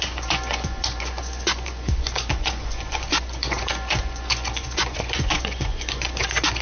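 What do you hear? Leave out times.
Typing on a computer keyboard: irregular key clicks in quick runs with short pauses, over a low steady hum.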